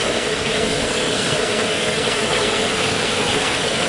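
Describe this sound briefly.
Fish deep-frying in a wok of hot oil over a gas burner: a steady, dense crackling sizzle as the skin crisps.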